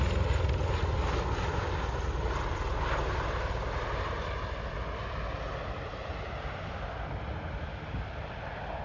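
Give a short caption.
Airplane passing overhead.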